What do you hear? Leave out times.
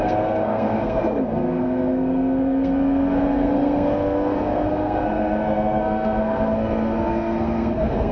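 BMW E30 325i's 2.5-litre straight-six race engine heard from inside the car at racing speed, pulling up through the gears with quick upshifts where the pitch drops sharply.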